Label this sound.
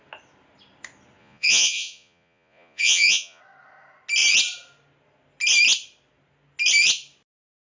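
lovebird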